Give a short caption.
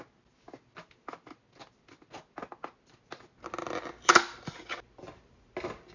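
Aluminium Nespresso Vertuo coffee capsules set one at a time into a plastic pod-storage drawer: a long series of light clicks and knocks, with stretches of rustling.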